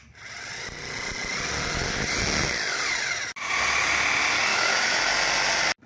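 Electric drill boring into a wall to mount a shelf. It runs hard for about three seconds, cuts out for an instant, then runs steadily again.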